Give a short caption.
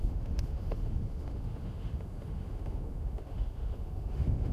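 Wind buffeting the microphone of a camera on a moving bicycle, with the rumble of the tyres rolling on an asphalt lane.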